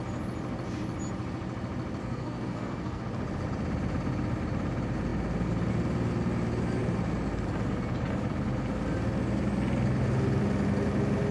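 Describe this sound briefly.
1999 NovaBus RTS transit bus with a Cummins ISC inline-six diesel, heard from on board. The engine idles steadily.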